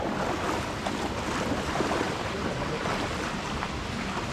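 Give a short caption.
Rushing water of a forest waterfall and its stream, a steady noise.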